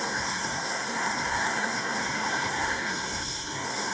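Eurocopter police helicopter running on the ground with its main rotor turning: a steady rush of turbine and rotor noise.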